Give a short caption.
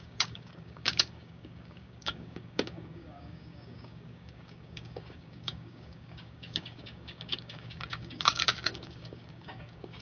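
Cooked crab being eaten by hand: irregular sharp cracks and crunches of shell being bitten and broken apart.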